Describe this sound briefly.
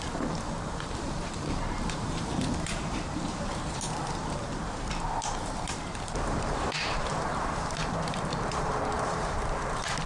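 Large kitchen knife cutting raw whole chickens into halves on a wooden cutting board.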